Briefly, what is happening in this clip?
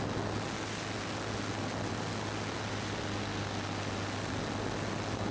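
Single-cylinder nitro glow engine of a large radio-controlled model airplane running with its propeller turning, heard up close from an onboard camera mounted next to the engine.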